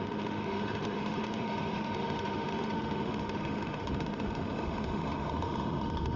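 Small two-stroke gas engine of a Losi 5T 1/5-scale RC truck running with a steady, even buzz.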